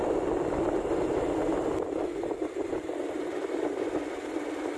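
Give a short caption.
Steady noise of a Bajaj Pulsar motorcycle being ridden along a road, with engine and rushing wind blended into one loud even sound.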